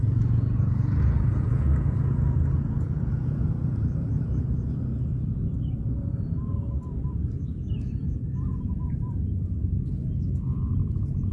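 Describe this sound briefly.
Open-air ambience: a steady low rumble.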